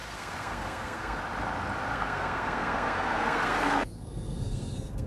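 A car driving toward the listener, its engine and tyre noise swelling steadily for about four seconds. The sound then cuts off abruptly and gives way to the steady low rumble of road noise heard from inside the car.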